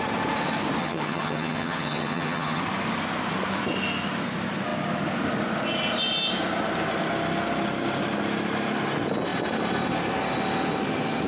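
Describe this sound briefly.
Auto-rickshaw's small engine running while under way, heard from inside the cab, with its pitch shifting as it speeds up and slows in traffic.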